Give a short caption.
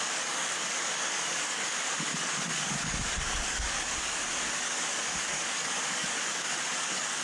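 Steady rush of splashing water from a large aquarium's filtration.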